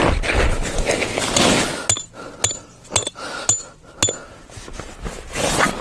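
Hammer driving a metal tent stake into the ground: five sharp, ringing metal strikes about half a second apart, after a couple of seconds of rustling.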